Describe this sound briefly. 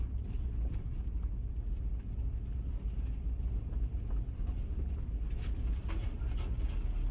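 Car cabin noise while driving slowly on a rough dirt forest track: a steady low rumble of engine and tyres.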